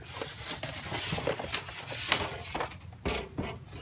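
Styrofoam packing shell rubbing and scraping as it is worked off a 3D printer, with scattered small knocks and one sharp click a little over two seconds in.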